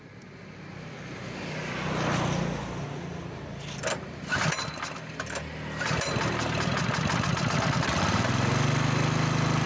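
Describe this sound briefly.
Mollar GX200 6.5 hp single-cylinder four-stroke engine, fed LPG through a homemade gas carburettor while its gas and air setting is being adjusted.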